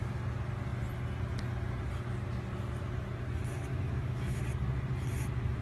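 Domestic cat purring close up, a steady low rumble, with a few brief rustles of fur about two-thirds of the way in.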